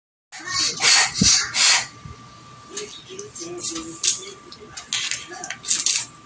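A small child eating noodles: faint clicks and scrapes of a plastic fork on a plastic plate, short breathy slurping noises, and one sharp knock a little under one and a half seconds in.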